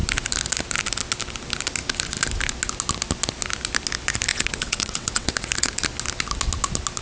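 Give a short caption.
Long acrylic fingernails tapping on front teeth, close to a wired earbud microphone: a dense, continuous run of small sharp clicks.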